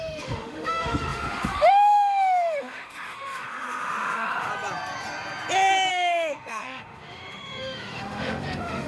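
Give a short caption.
A crowd of men shouting and calling out over one another as a horse is ridden past at a gallop.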